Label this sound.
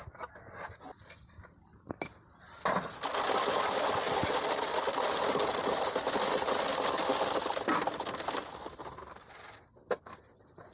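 concrete pouring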